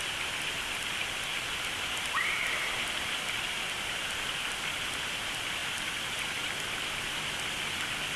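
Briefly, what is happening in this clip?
Steady, even outdoor hiss picked up by the nest camera's microphone.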